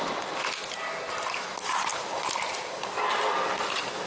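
Thick slime studded with small plastic pieces being squeezed and kneaded by hand, giving irregular sticky squelches with sharp little clicks and pops as it stretches and pulls apart.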